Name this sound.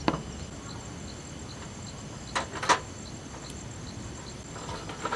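handling noises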